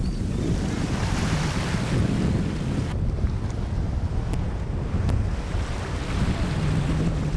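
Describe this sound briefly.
Wind buffeting the microphone over the steady wash of surf breaking on an offshore reef, with a heavy rumble throughout.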